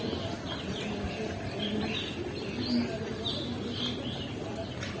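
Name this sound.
bird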